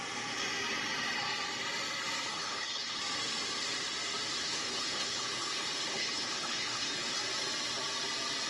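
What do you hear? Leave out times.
Water spraying hard and steadily from a hose's trigger spray gun, with a pump running behind it, at a grease-clogged drain line.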